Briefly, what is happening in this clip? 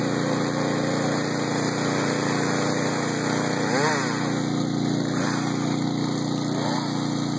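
Small two-stroke chainsaw engine idling steadily.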